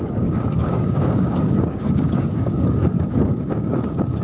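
Wind buffeting the microphone: a loud, steady rumble.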